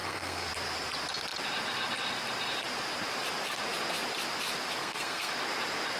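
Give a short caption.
North American porcupine biting and chewing an apple.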